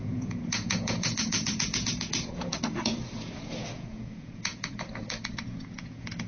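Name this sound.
kitchen utensil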